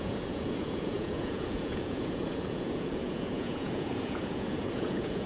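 Steady low roar of river water pouring over a low-head dam. Two short hissing splashes stand out about three and five seconds in, the second from a hooked wiper thrashing at the surface.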